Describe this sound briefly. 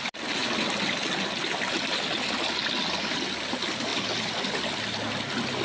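Water from a small artificial rock cascade splashing steadily over stones into a garden pond.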